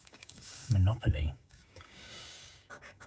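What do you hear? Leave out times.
A coin scraping the silver coating off a paper scratchcard, in runs of rapid short strokes with pauses between.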